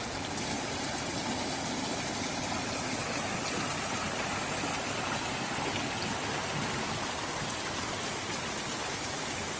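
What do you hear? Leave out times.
Small stream rushing steadily down a narrow stone-lined channel.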